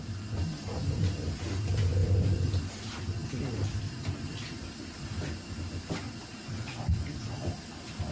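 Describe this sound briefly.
Water running steadily from a bathtub tap.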